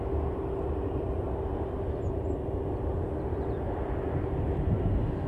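Panavia Tornado GR4's two RB199 turbofan engines running steadily at taxi power, heard from a distance as a constant rumble with a held low hum.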